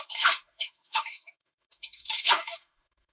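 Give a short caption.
Plastic-foil trading card pack wrapper crinkling as it is handled and opened, in three bursts of dry crackling.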